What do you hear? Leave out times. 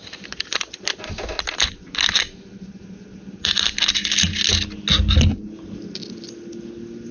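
Small metal parts clicking and clinking as the throttle-lever linkage of a Bosch P7100 injection pump's governor is handled and taken apart.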